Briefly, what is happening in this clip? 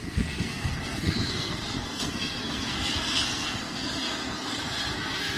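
Air ambulance helicopter running on the ground before takeoff: a steady high turbine whine that rises slowly, over a low rumble from the turning rotor.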